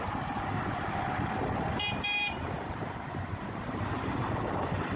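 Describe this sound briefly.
Light-decorated tractors driving past one by one, engines running with tyre noise on the wet road.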